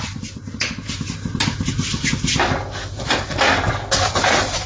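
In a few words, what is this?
kitchen handling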